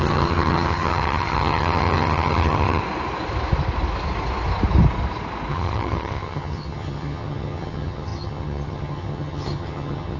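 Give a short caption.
Large vehicles running past.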